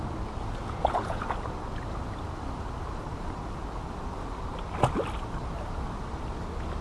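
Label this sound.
fish splash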